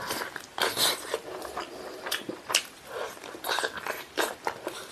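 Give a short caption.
Close-up eating sounds: a man biting and chewing meat off a spicy, saucy chicken leg, with many short, irregular mouth clicks and smacks.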